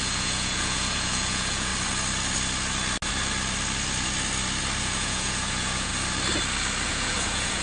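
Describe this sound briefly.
Creality Falcon 2 22 W diode laser engraver running a cut in plywood: a steady machine hum from its cooling fan and built-in air-assist pump as the motor-driven head traces the outline.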